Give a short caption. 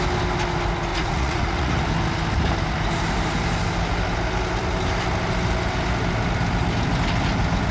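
Diesel engine of a dump truck running steadily while its hydraulic hoist tips up the loaded bed to dump sand.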